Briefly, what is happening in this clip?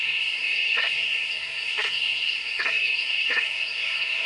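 Night rainforest chorus: a steady high-pitched trill of insects.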